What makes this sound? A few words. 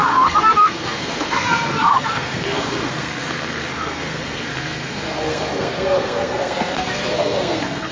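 voices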